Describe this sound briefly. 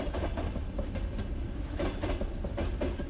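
Passenger coaches of an express train rolling past, the wheels clattering over the rail joints and points in a steady run of clicks over a deep rumble.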